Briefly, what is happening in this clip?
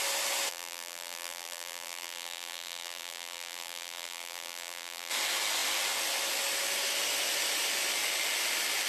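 Electric drill running steadily with a carving bit cutting into a wooden hiking stick: a constant motor whine over the hiss of the bit grinding the wood.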